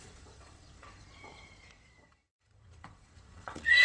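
A few faint knocks against quiet outdoor background, then right at the end a stallion starts a loud whinny, calling out because he is unsettled at being separated from the other horses.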